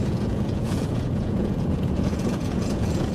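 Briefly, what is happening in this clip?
A vehicle driving along a road, heard from inside the cabin: steady engine and road noise.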